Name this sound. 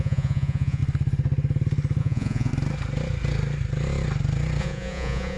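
motorcycle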